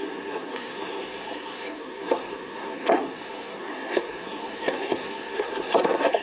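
Kitchen knife slicing through an avocado half, each stroke ending in a sharp knock on the wooden cutting board, the loudest about two and a half seconds in. Near the end a cardboard egg carton is handled, giving a quick cluster of taps and rustles.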